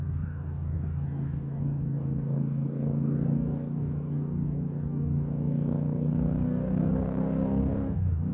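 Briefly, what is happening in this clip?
Royal Enfield Super Meteor 650's parallel-twin engine through a Rhino Racing V2 aftermarket exhaust fitted with dB killers, heard raw from the rider's seat while cruising.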